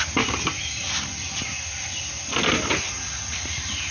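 Steady high-pitched insect drone, with a sharp knock about half a second in and a short noisy rush about two and a half seconds in.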